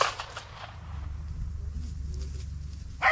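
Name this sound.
shotgun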